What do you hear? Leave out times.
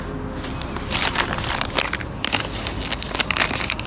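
Clear plastic packets of snelled fishhooks and split-shot sinkers crinkling in a hand.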